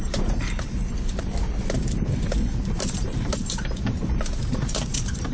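Four-wheel drive heard from inside the cab, its engine running with a steady low rumble while the body and interior give off many irregular rattles and knocks as it rolls slowly over a rough bush track.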